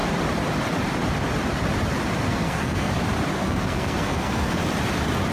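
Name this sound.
floodwater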